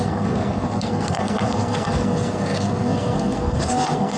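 Hands handling and opening a cardboard watch box: light taps and scrapes of cardboard, a cluster of them about a second in and single ones a little later and near the end, over a faint steady hiss.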